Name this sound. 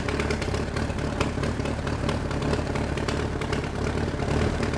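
tractor engine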